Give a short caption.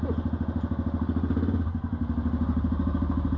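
Yamaha TT-R230 four-stroke single-cylinder dirt bike engine running under load on a rocky trail, heard from the rider's helmet.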